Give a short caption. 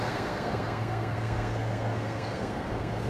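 Keio Line electric commuter train heard at the station: a steady low hum.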